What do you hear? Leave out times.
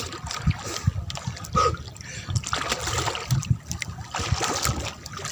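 Sea water splashing and trickling, with scattered small clicks and knocks.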